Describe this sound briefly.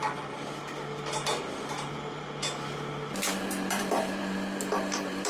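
Light metallic clicks and taps of steel parts being handled: a few early on.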